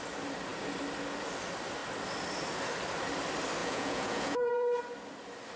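Aurizon 6000-class diesel locomotives running past, a steady engine rumble and rail noise; about four and a half seconds in, a short horn blast lasting about half a second.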